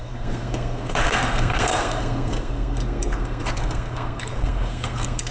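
A bunch of keys jangling and clicking against a door lock as a key is fitted, in scattered bursts, the busiest about one and a half seconds in, over a steady low hum.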